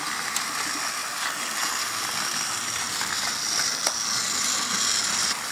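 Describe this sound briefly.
A steady hiss throughout, with a few sharp clicks and taps of plastic toy pieces being handled.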